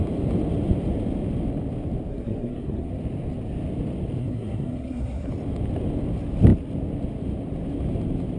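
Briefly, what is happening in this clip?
Wind rushing over the camera microphone and tyres rumbling on a dirt trail as a mountain bike descends at speed.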